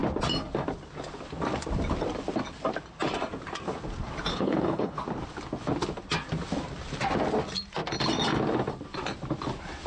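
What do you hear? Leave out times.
Rubbish being rummaged through in a bin: repeated knocks, clatter and rustling as items are pushed about.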